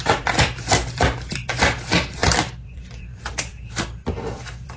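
A deck of cards being shuffled by hand: a run of sharp card clicks and taps about three a second, turning to fainter, sparser handling clicks after about two and a half seconds.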